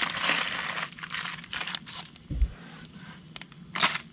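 Foil packet sizzling on hot charcoal, a steady hiss in the first half thinning into scattered crackles, with a sharp snap about four seconds in.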